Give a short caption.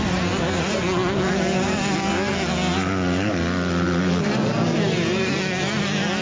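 Several trail dirt-bike engines racing on a motocross track, revving and shifting, their pitches overlapping and rising and falling as the bikes pass.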